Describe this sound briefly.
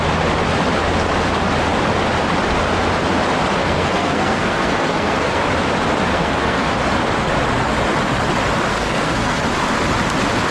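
Steady rush of flowing water, an even hiss without breaks.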